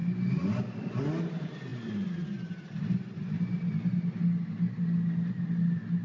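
Nissan Skyline R34's tuned turbocharged straight-six idling with a lumpy, choppy note, blipped briefly to higher revs around a half to one and a half seconds in and settling back, with a faint high falling whistle over it.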